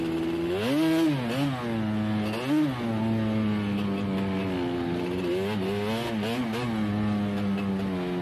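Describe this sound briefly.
ATV engine running steadily as the quad is ridden along a dirt trail, its pitch rising and falling with the throttle.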